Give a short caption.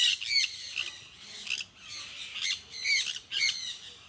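Sun conure giving loud, harsh squawks in repeated clusters of quick notes, with short pauses between them.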